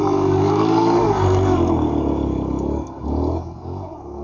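Honda XR125L's 125 cc single-cylinder four-stroke engine revving up and down as the motorcycle is ridden close past and then away, its sound dropping and fading after about three seconds.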